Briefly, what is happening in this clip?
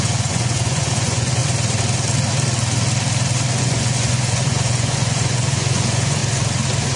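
Honda 155 motorcycle engine running at a steady speed while riding.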